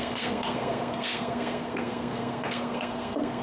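A few short hissing spritzes from a hand-pumped Distress Oxide spray bottle, about a second apart, misting ink onto paper.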